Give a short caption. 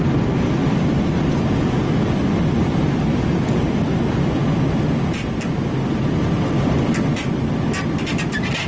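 Airliner cabin roar in flight, steady and loud, with creaking and clicking from somewhere in the cabin during mild turbulence.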